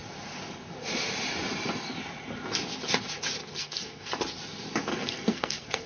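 Blanket and bedclothes rustling as a person gets up from a bed, followed by a run of light knocks and shuffling movements, with one sharp click near the end.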